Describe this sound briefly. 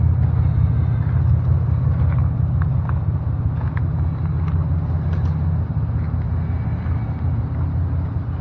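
Steady low rumble of a car on the move, road and engine noise, with a few faint clicks and knocks.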